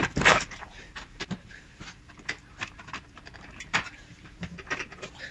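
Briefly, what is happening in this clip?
Hand tools at work in a car's engine bay during dismantling: repeated short bursts of rapid clicking, like a ratchet spanner undoing bolts, with scattered knocks and taps of tools on metal and plastic.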